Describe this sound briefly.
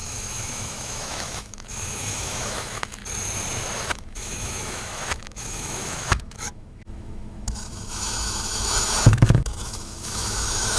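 Kinetic sand being cut and scraped close up.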